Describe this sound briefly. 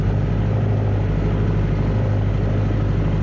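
A 1956 Case 300 tractor engine running steadily under load while it pulls a moldboard plow.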